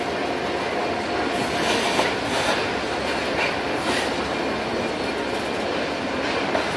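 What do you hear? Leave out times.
A freight train's hopper wagons rolling past: a steady rumble of steel wheels on rail, with irregular sharp clacks as the wheels cross rail joints.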